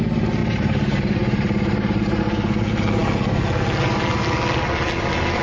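Large helicopter flying low overhead, its main rotor beating in a fast, steady pulse over the engine's drone; the sound eases slightly about three and a half seconds in as it moves off.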